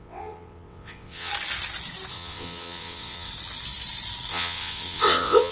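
Motorised Mega Bloks Thomas toy train running on plastic track: its small electric motor gives a steady high whir that starts about one and a half seconds in.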